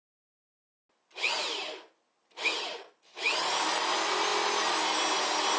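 Corded electric drill with a 3/4-inch bit: two short bursts about one and a half seconds in, each with the motor's pitch rising and falling, then running steadily from about three and a half seconds in as it bores into a wooden 2x2.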